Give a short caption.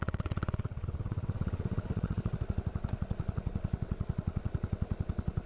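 Yamaha SR400's single-cylinder engine through a Goods Tapered Cone slip-on muffler, under way on the road for the first two-thirds.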